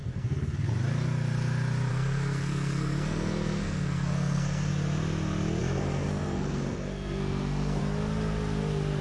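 Side-by-side UTV engine running under load on a muddy trail, its revs rising and falling as the throttle changes.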